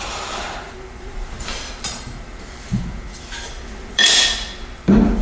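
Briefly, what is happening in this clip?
Wooden pieces and tools being handled and set down on a wooden workbench: scattered knocks and clatters.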